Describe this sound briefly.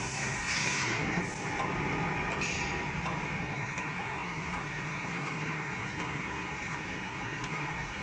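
Napkin paper folding machine running steadily, a constant mechanical hum.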